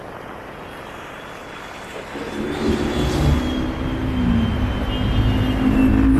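Dense road traffic of cars, jeepneys, buses and motorcycles, engines running in a steady rumble. It comes in about two and a half seconds in, after a quieter stretch of light wind noise on the microphone, and grows louder.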